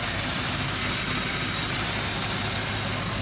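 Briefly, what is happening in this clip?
Land Rover Discovery II's V8 petrol engine idling steadily, running with a suspected vacuum leak.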